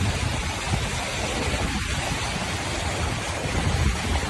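Steady rush of fast-flowing floodwater streaming across a road, an even, unbroken noise of moving water.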